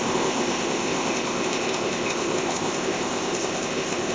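Steady hiss and hum of beaten egg with diced tomato and onion frying in a nonstick pan, the omelette still setting.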